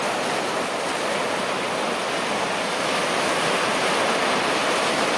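Steady wash of small surf breaking on a sandy beach, swelling slightly in the second half.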